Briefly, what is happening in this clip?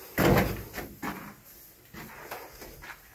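Footsteps crunching and scuffing on the loose rock and gravel floor of a mine tunnel, in an irregular walking rhythm.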